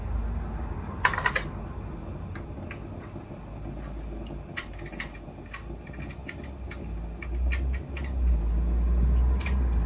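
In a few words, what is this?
clicks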